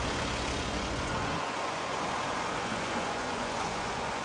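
Diesel engines of a tracked excavator and a backhoe loader running while they dump fill along a river bank, the deep engine throb dropping away about one and a half seconds in. Under it, the steady rush of a flooded river.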